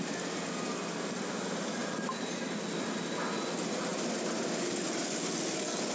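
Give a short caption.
Small go-kart engines running as karts lap the track.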